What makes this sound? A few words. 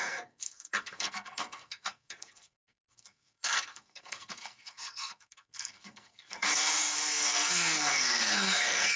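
chop saw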